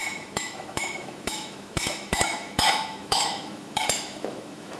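A hand scraper knocking and scraping against the inside of a clear storage container as risen yeast dough is worked out of it: about a dozen sharp knocks and short scrapes, irregular, roughly two a second.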